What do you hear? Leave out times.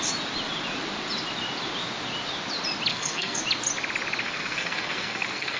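Forest ambience: birds and insects calling in short, rapid trills and chirps, one after another, over the steady rush of a stream.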